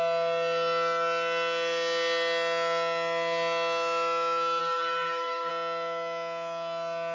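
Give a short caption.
ACA Allertor 125 rotating outdoor warning siren sounding a steady Alert tone at a held pitch.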